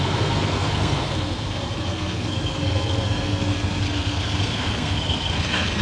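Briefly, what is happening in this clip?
A motor vehicle engine running steadily, a low hum with a faint high whine over it.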